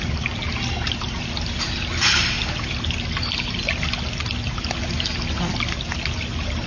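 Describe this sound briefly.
Shallow creek trickling and flowing steadily, with a few brief clicks and rustles on top.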